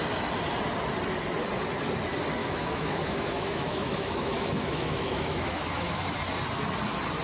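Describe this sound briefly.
Model trains running around a layout: a steady, even rolling rumble of toy train wheels on metal track.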